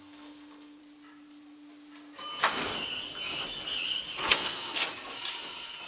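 Fujitec traction elevator at a landing: a steady low hum, then about two and a half seconds in the car doors slide open with a sudden louder rush of noise carrying thin high tones and a couple of sharp knocks.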